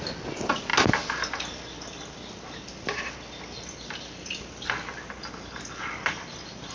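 Small splashes and drips of water in a plastic bucket as an aquarium fish net is worked through it to catch fish, with a sharp knock about a second in.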